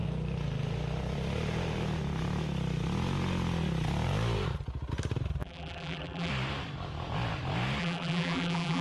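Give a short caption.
Enduro dirt bike engine being ridden hard off-road, its pitch repeatedly rising and falling as the throttle is opened and closed.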